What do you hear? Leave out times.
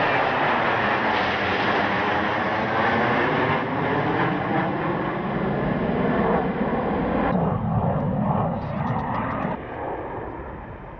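Airbus A330 airliner and the Patrouille Suisse's F-5E Tiger II jets flying past low in formation, giving loud, steady jet engine noise with a slowly shifting, phasing tone.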